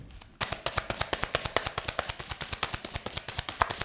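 A deck of tarot cards being shuffled by hand: a quick, even run of card snaps, about nine or ten a second, starting about half a second in.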